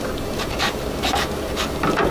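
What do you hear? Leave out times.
A kitchen knife slicing through tomatoes and scraping on a cutting board.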